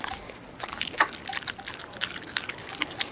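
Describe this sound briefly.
Landseer Newfoundland puppy chewing a raw chicken leg: wet smacking and slurping, broken by irregular sharp clicks and cracks of its teeth on the bone.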